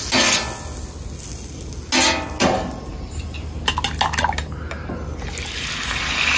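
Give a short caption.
A fork whisking eggs in a bowl, fast clicking strokes against the bowl's side.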